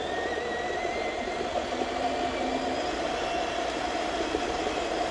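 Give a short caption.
Traxxas TRX-6 six-wheel RC crawler driving, heard from on board: a steady whine from its electric motor and geared drivetrain.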